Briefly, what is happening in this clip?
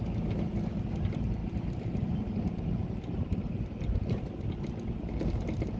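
Microbus driving along a rural road, heard from inside the passenger cabin: a steady low engine drone and road rumble.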